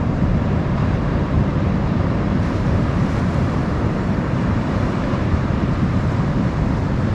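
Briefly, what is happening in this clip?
Steady rush of surf breaking on the beach, with wind on the microphone adding a low rumble.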